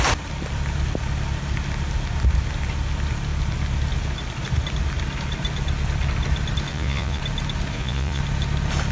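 Water rushing through a canal lock's paddles, cut off abruptly under half a second in. After that a narrowboat's diesel engine runs with a low steady hum, with a few faint light ticks above it.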